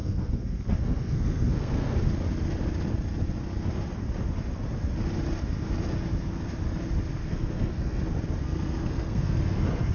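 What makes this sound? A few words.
motorcycle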